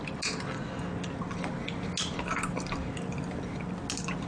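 Chewing chocolate cake, with several short sharp clicks and taps scattered through it.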